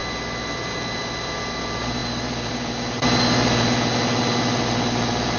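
Steady drone of running engine-room machinery with a few thin, steady whining tones; it jumps louder about three seconds in.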